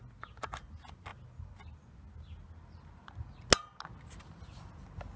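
Plastic battery cover on the back of a Sony TCS-300 cassette recorder being handled and pushed into place: a run of light plastic clicks, then one sharp snap a little under three and a half seconds in as it latches.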